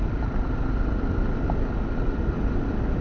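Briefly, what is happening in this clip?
Dual-sport motorcycle running at a steady cruising speed on a gravel road, its engine note blended with steady wind and tyre noise.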